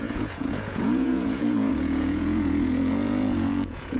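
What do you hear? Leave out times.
Off-road dirt bike engine revving up and down over and over as the throttle is worked in short bursts, with knocks mixed in.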